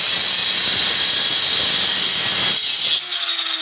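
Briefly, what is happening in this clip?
Handheld angle grinder with a cutting disc cutting a strip off a floor tile, a loud dense grinding noise.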